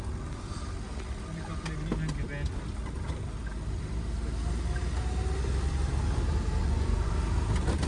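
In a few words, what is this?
car engine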